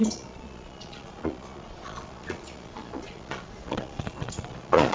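Scattered small clicks and crunches of pomegranate seeds being pried out of the fruit by hand and chewed, with one short louder burst near the end.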